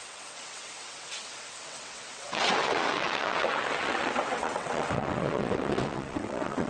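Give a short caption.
Steady rain.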